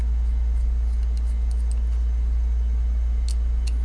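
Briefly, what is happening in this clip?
Scattered small metallic clicks and ticks from a precision Torx screwdriver working a tight, Loctite-held T8 screw out of a folding knife's handle.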